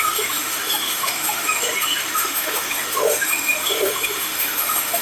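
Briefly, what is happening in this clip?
Industrial band sawmill running: the large vertical band saw gives a steady, dense mechanical hiss and hum.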